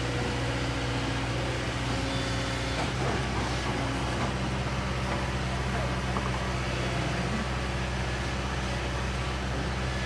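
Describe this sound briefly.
Heavy diesel engine running at a steady idle, a low even hum over roadside noise.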